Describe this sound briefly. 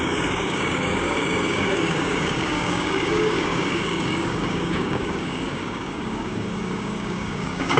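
Hitachi hydraulic excavator's diesel engine running steadily while it digs and loads soil into dump trucks.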